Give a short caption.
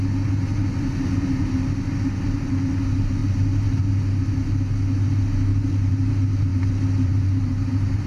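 Pratt & Whitney turboprop engine and propeller of a Thrush agricultural plane running steadily in flight, heard from inside the cockpit as a loud, even drone with a strong low hum.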